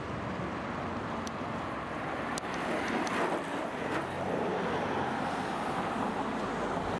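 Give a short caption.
A time-trial cyclist and a following car passing close by.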